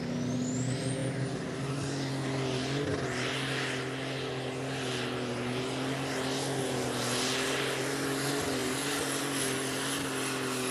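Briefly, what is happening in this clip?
A Super Stock pulling tractor's turbocharged engine runs flat out under load, dragging the weight sled.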